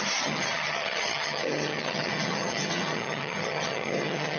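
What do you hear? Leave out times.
Pencil scratching faintly on paper as a word is written by hand, in short uneven strokes.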